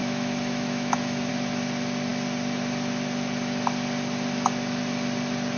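Five faint computer mouse clicks, irregularly spaced, over a steady low electrical hum.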